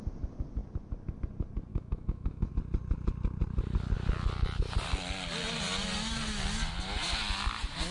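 Motocross dirt bike engines. A fast, regular thumping builds for a few seconds and breaks off about five seconds in, followed by engines revving up and down.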